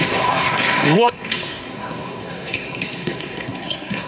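Badminton rally: rackets striking the shuttlecock in a string of sharp taps through the second half, over the low hum of an indoor arena crowd.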